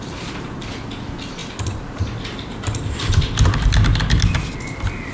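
Typing on a computer keyboard: a quick run of keystrokes starting about two seconds in, after a quiet start.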